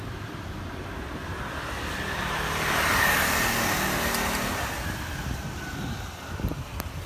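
A motor scooter overtaking close by, its small engine getting louder to a peak about halfway through and then fading away, over a steady low rumble.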